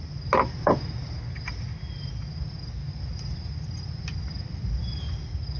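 Two sharp plastic clicks about half a second in, then a few faint ticks, as a fuel pump module's plastic housing is pried apart with a small screwdriver and the pump is worked loose by hand. A steady high-pitched whine and a low rumble run underneath.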